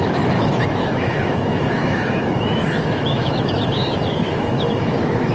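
Steady low background rumble with a few short, faint bird calls a little past the middle.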